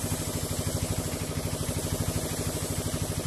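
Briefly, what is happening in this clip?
Air compressor running steadily, with the high hiss of a paint spray gun in repeated passes as a coat of paint goes on.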